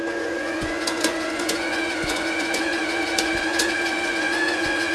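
The Vevor MIG-145's wire-feed motor and drive rollers whining as they push flux-core wire through the torch lead with the trigger held. The whine rises in pitch as the motor spins up about a quarter second in, then runs steadily with scattered light ticks, over a steady low hum.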